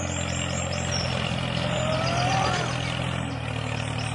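Tractor engine idling steadily, a low even hum, with a faint rising whine about two seconds in.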